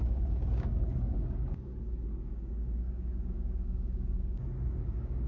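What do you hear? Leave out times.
A car driving along a road, heard from inside the cabin: a loud, steady engine and road rumble.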